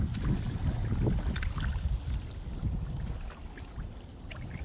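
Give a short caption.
Small waves lapping and trickling against a stone seawall.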